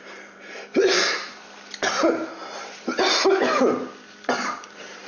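A man coughing in four bursts, the result of drawing smoke from a blunt.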